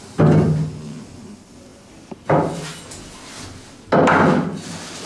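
Three knocks of a spirit level being set down and shifted on the top edge of a white kitchen base-unit carcass, each dying away quickly; the first and last are the loudest.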